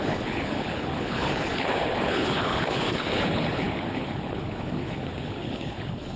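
Ice hockey play heard close to the net: a steady scraping hiss of skate blades on the ice, with a few sharp clacks in the middle. The sound cuts out briefly near the end.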